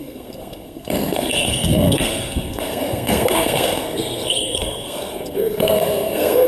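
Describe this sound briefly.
Badminton being played on a hardwood gym floor: repeated sharp knocks and thuds from racquet hits and footsteps, with short high squeaks of sports shoes, in an echoing hall. Voices carry in the background.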